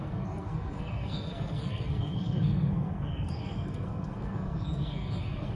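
Small birds chirping off and on in the background over a steady low rumble.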